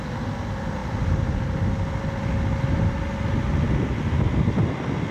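A motor vehicle running steadily: a loud low rumble with a faint steady whine above it. It cuts off abruptly at the end.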